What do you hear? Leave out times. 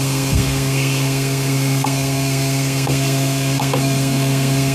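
Laptop touchpad and keyboard clicks over a steady low electrical hum.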